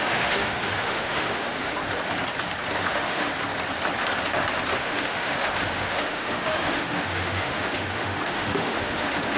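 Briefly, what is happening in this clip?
Steady rain falling over a street and apartment blocks, an even hiss with scattered close drips and ticks.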